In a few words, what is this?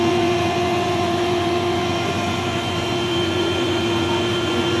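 cotton candy machine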